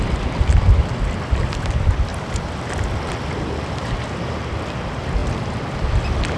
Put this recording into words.
sound of creek mixing with waves of San Francisco Bay.. As much as I have got excited about discovery of crawfish in a creek at the campus, I have got equally sad about how much the place where Strawberry creek meets a SF Bay is polluted. Once marsh with willow patch and shellmound, now concrete tube with enourmes amount of plastic debris all over.. Efforts are made to clean and restore this area, lets hope and thank to anyone who helps with it